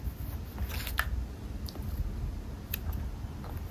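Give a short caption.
Soft, scattered clicks and rustles of kittens batting and biting a wand toy on a fleece blanket, over a steady low rumble.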